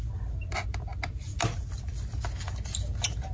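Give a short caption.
Scattered small clicks and taps of a pentalobe screwdriver working the screws out of a MacBook Air's aluminium bottom case and the tiny screws being set down.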